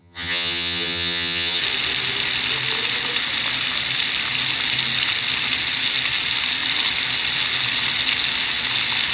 Sound effects > Objects / House appliances
Sink Faucet Water Run 1
Bathroom sink faucet turned on and off, with water draining
drain, faucet, sink, water